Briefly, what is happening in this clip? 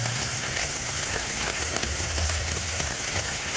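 Three Bright Star ice fountains, small silver spark-fountain fireworks, burning together, giving a steady hiss of sparks with a few faint ticks.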